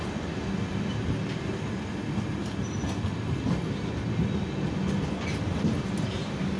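Red-and-grey LHB passenger coaches of an express rolling past. The wheels on the rails make a steady rumble, with a few sharp clacks over the rail joints; the loudest comes about five and a half seconds in.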